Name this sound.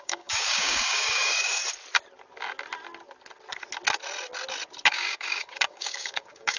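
angle grinder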